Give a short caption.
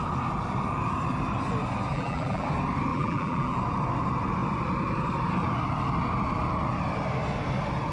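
Long-handled propane torch burning steadily, its flame played over a squirrel carcass to singe off the fur.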